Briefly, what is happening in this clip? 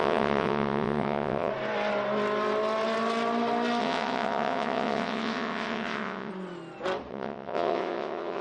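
Race car engines at high revs, a Ferrari 458 GT3's V8 among them, the pitch climbing and breaking off at each gear change.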